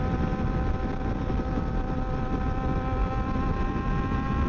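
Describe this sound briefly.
Sport motorcycle engine pulling at highway speed, its pitch climbing slowly.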